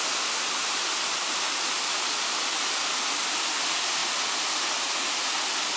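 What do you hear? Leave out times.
Waterfall cascading down a cliff face and splashing into the water at its foot: a steady, even rush of falling water.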